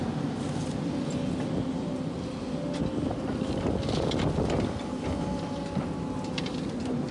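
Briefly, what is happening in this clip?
Sany hydraulic excavator's diesel engine running steadily with a droning hum as the machine swings and works its bucket, with a few sharp clanks.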